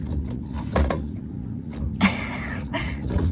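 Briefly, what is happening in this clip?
Red plastic hamster wheel turning and rattling as a hamster runs on top of it. A steady low rumble with many small clicks and knocks from its feet and the wheel.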